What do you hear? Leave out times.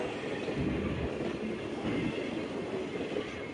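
Freight cars rolling steadily past at close range, with wheel-and-rail rumble and clickety-clack over the rail joints.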